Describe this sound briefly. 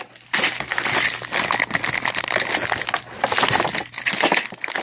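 Clear plastic wrapping on a toy train crinkling and rustling in the hands as the toy is unwrapped: a dense run of irregular crackles.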